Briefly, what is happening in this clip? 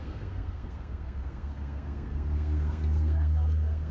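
Road traffic on a city street: a steady wash of passing cars.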